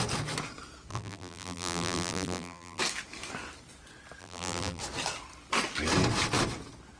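Air filter with fibrous media being dragged and worked out of its slot in an air handler's sheet-metal cabinet: a run of rough rubbing scrapes, loudest near the end, with a few sharp clicks between them.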